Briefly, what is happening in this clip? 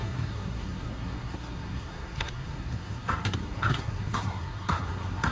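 Light taps and clinks of a scoop and plastic cups.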